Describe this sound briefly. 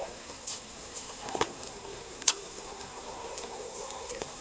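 Close-up eating sounds: chewing and crunching of food, with scattered small clicks and smacks.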